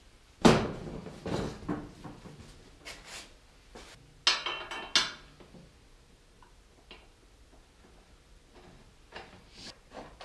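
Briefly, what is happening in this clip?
A plastic Craftsman riding-mower seat being set down and shifted on its steel seat bracket.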